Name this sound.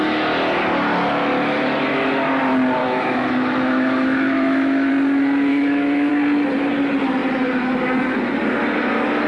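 race car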